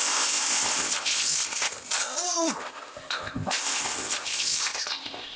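Skis hissing over snow, broken by several sharp knocks as the skis hit a metal rail and the skier crashes. A short falling shout comes about two seconds in.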